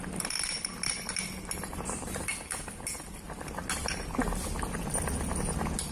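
Metal spoon clinking against a cooking pot, a quick cluster of taps about half a second in, then scattered small ticks and pops from chicken curry gravy simmering in the pot.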